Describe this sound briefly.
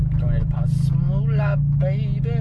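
Steady low drone of a Mazda car's engine and road noise heard inside the cabin while driving.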